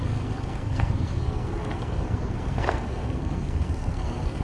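Steady low rumble of wind buffeting the microphone while riding a bicycle.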